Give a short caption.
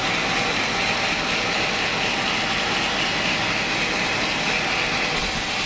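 Large belt-driven band sawmill running steadily, its blade sawing through a squared teak log, a continuous dense machine noise.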